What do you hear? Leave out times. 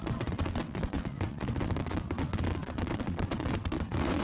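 Aerial fireworks going off in rapid succession, a dense run of crackling and bangs.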